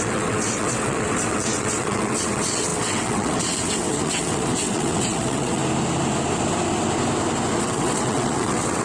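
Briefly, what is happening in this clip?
Borewell drilling rig's engine and air compressor running loud and steady. Short hisses come and go in the high end throughout.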